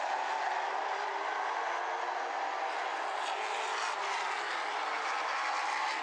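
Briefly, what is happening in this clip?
Super late model stock cars' V8 racing engines running at speed around an asphalt oval. Many engines blend into one steady, dense drone.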